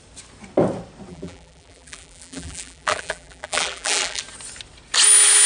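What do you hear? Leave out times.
DeWalt DCD796 brushless cordless hammer drill running with no load, test-run after a repair of its speed gear assembly. It starts with two longer trigger pulls, each spinning the motor up and letting it wind down.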